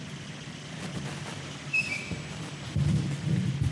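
Footsteps and handling noise as a man walks across a stage to a panel table and reaches a chair. There is a short squeak about two seconds in and a few louder thumps about three seconds in and near the end.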